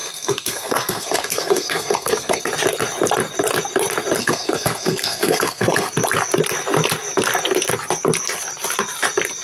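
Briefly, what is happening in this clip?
A metal spoon stirring a thick chocolate tapioca batter in a metal pot, with rapid, irregular knocks and scrapes against the pot's sides.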